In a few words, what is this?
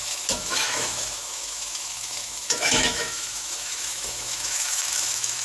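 frying pan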